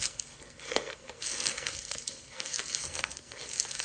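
A mouthful of cornstarch being chewed, giving faint, irregular crunching and crackling, with sharper crunches at the start and about a second in.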